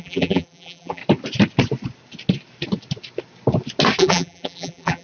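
A quick, irregular run of light taps, patters and scuffs, kittens scampering and pouncing about on a hard floor, with a louder cluster about four seconds in.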